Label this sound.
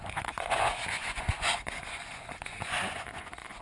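squeaky toy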